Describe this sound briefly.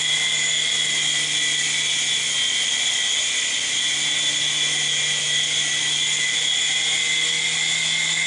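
Small electric motors and coaxial rotors of an FY8008 3.5-channel RC toy helicopter running in flight: a steady high-pitched whine over a lower hum that shifts slightly in pitch now and then as the throttle changes.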